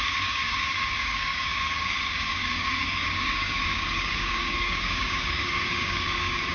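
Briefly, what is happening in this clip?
Industrial welding robots at work on a car body panel: a steady hiss with a thin, constant high whine.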